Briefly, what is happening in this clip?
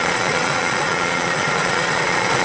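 Mercedes-Benz Unimog 406's six-cylinder diesel engine idling steadily.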